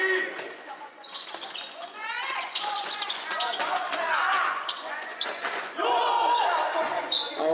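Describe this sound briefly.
A handball bouncing on a wooden sports-hall floor in repeated knocks, amid players' shouts that echo in the hall.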